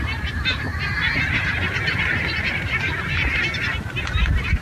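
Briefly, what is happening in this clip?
A large flock of seabirds over the water, calling all at once.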